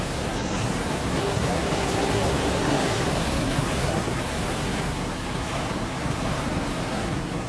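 Helicopter in flight heard from inside the cabin: a steady rush of wind and engine noise with a low, even hum underneath.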